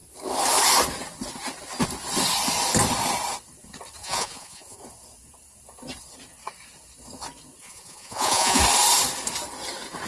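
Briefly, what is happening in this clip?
New oil filter being screwed on by hand onto a Kawasaki Mule 4010 engine: a quick run of small clicks and rubbing as the hand turns it. A few short bursts of rustling noise follow later.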